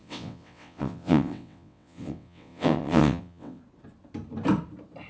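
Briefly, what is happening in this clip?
Irregular knocks, clicks and rattles from handling the parts of a car door lock and its new central-locking actuator, about a dozen in all.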